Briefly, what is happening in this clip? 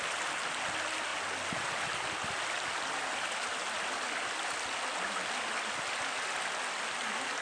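Shallow mountain river flowing steadily over a stony bed, a continuous even rush of water.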